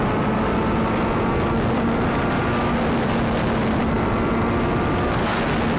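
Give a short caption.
Kawasaki Z900's inline-four engine running at high revs in sixth gear at highway speed, its pitch slowly climbing in stretches as it accelerates, under a heavy rush of wind noise.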